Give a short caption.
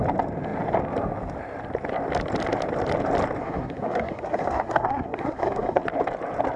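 Mountain bike rolling down a dry, rocky dirt trail: steady crunch and rumble of the tyres on dirt and loose stones, with frequent rattles and clicks from the bike over the bumps.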